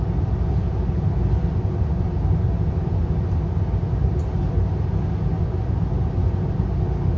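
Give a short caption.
Payne gas furnace running steadily: a low rumble with a few steady hum tones over it.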